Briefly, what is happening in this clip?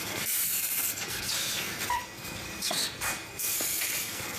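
Juneng automatic PET bottle blow moulding machine running.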